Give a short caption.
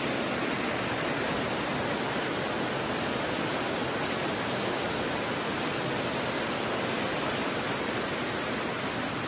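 Muddy floodwater from an overflowing river rushing through a town street in a steady, even rush of water.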